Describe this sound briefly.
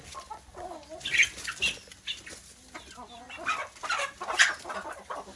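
A flock of chickens, hens and roosters, clucking with many short, irregular calls while they feed.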